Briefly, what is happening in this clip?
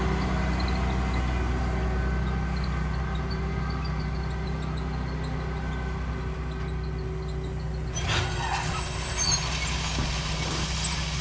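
Large farm tractor's diesel engine running steadily under load as it pulls a grain drill past, slowly getting quieter as it moves away across the field.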